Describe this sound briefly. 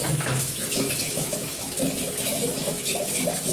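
Spice masala of cumin, ginger and green chilli paste sizzling in oil in a metal kadai.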